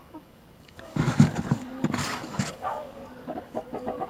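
Domestic chickens clucking faintly, with a couple of louder calls in the middle and a quick run of short clucks near the end.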